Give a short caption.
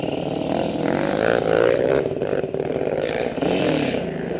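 Dirt bike engine running hard on a trail ride, its revs rising and falling with throttle and gear changes.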